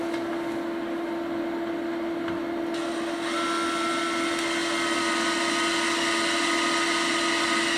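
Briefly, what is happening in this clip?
Cordless drill running with a steady motor whine.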